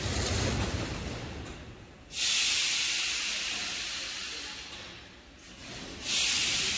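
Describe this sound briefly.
Metro train departing a station.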